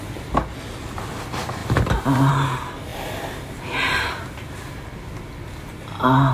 Sound effects > Human sounds and actions
In a quiet room, the sounds of intimacy carry a rhythm all their own—soft gasps layered with the gentle rustle of sheets, the creak of a bed frame, and the muted, fleshy cadence of bodies meeting. Each movement creates a subtle, steady sound: a low thud, skin against skin, building with intensity and easing again with breath. It’s not loud, but unmistakable—like the hush of a drumbeat slowed by closeness and intent, echoing in the stillness between us.